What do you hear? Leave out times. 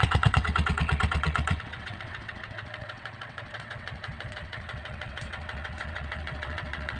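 Yanmar single-cylinder diesel engine on a two-wheel walking tractor, running hard while it tows a loaded cart over ploughed ground.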